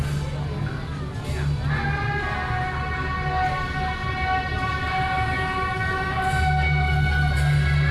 Beixin Rd., Tamsui Dist. - Traditional temple festivals
Traditional temple festivals, Firecrackers